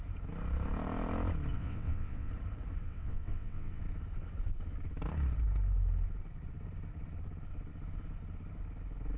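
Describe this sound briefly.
Dirt bike engine revving up and falling off again and again as it is ridden hard over rough ground, with heavy wind rumble on the microphone.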